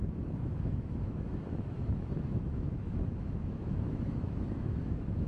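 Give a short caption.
Wind buffeting the microphone on a moving motorcycle taxi, over a steady low rumble of the motorcycle and road.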